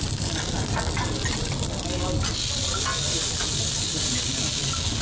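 Food sizzling in a hot frying pan, the sizzle growing stronger and brighter about halfway through, with scattered light clicks.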